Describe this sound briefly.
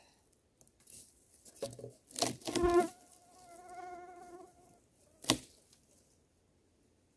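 An insect buzzing close past the microphone a few times, among scattered knocks and rustles.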